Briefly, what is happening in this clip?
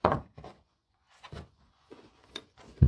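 Electric orbital sander running steadily.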